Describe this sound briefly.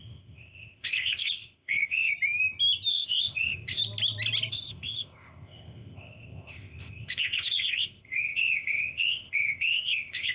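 Young oriental magpie-robin (kacer) singing.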